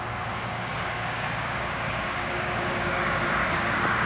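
Steady engine drone of a passing machine, swelling and growing louder toward the end.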